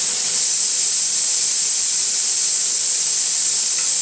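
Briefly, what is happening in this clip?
CNC nylon tube bending machine running, with a steady loud air hiss and a faint steady hum under it.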